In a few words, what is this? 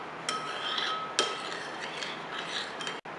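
spoon and bowl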